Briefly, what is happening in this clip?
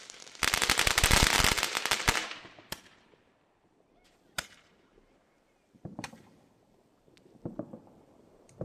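Fireworks going off.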